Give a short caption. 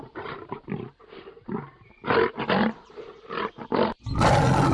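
Loud animal calls: two long harsh blasts with a run of sharp clicks between them.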